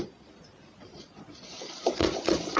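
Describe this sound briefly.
Hand mixing flour into a wet cake batter in a plastic bowl.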